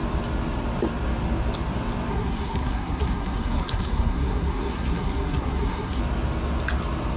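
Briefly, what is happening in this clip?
Eating rice and fried fish by hand.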